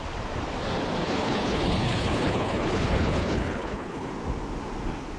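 Surf rushing and foaming over a shallow rocky reef flat close by, one wave swelling up over the first three seconds or so and then easing off, with wind rumbling on the microphone.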